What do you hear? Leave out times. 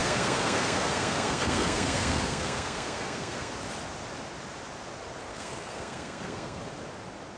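Heavy storm surf breaking and rushing against a sandbag sea wall, with wind.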